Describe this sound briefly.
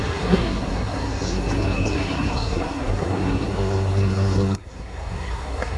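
Diesel multiple unit's engine idling, a steady low hum, with birds chirping over it.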